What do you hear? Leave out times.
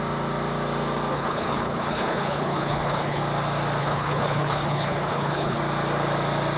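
Troy-Bilt 2800 PSI gas pressure washer running steadily, its 190cc OHV engine humming under load with the hiss of the high-pressure water jet spraying against the door.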